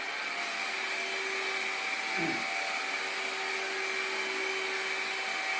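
Hoover Linx cordless stick vacuum running steadily, a constant motor whine with a high tone, as it is pushed across a rug.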